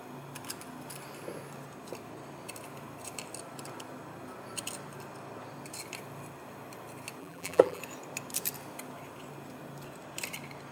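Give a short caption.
Small metal parts of a Bendix hydroboost (spring, washer and piston) clicking and clinking as they are handled and fitted back into the housing. The taps are light and scattered.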